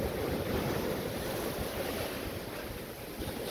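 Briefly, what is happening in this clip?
Ocean surf breaking and washing in around the shallows, with wind buffeting the microphone.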